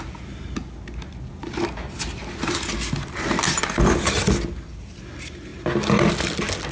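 Packaging rustling and crinkling as a boxed drill press sliding table is unpacked, with a sharp knock about four seconds in and another about six seconds in.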